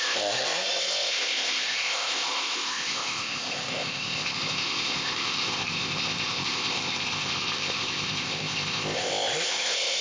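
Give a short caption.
Blitz 501 two-stroke chainsaw idling with its throttle blipped.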